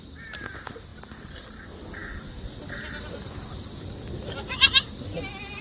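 Black goats in a herd bleating: scattered short calls, then two loud bleats in quick succession a little before the end and a longer, wavering bleat at the very end, over a steady high-pitched drone.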